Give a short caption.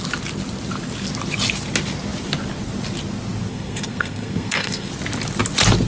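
Glossy slime being squeezed out of plastic cups and pressed and folded by hand, a crackle of small sticky pops and clicks.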